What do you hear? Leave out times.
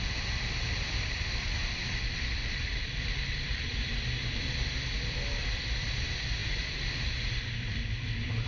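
A Porsche 968 driving fast on a winding road: steady wind and road noise.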